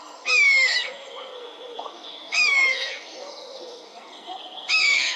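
Common buzzard giving its plaintive call three times, each call about half a second long and falling in pitch.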